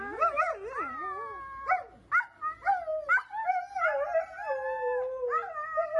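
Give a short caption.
Two huskies "talking" back at each other in long, wavering, howl-like calls, broken by a few short sharp yips, as they squabble.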